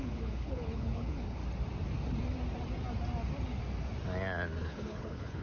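Steady low rumble of city road traffic, with a short stretch of a man's voice about four seconds in.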